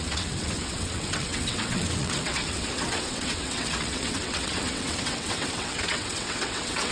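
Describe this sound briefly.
Heavy thunderstorm rain pouring down, with many sharp drop impacts.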